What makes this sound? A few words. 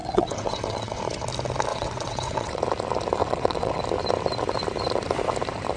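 pouring water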